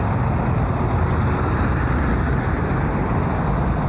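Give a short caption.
Car engine running steadily with a low hum, heard close to the microphone over parking-lot background noise.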